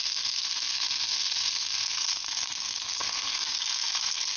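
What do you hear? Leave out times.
Butter sizzling in a hot cast-iron skillet.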